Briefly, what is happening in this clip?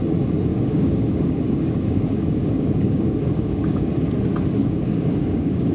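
Jet airliner heard from inside the cabin during the takeoff roll and climb-out: a loud, steady rumble from the engines at takeoff thrust, with a low hum running through it.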